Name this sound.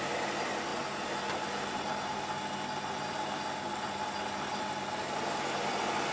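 lathe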